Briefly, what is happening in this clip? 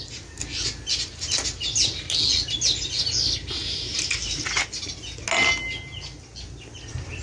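Eggs tapped against a ceramic plate and broken open into it.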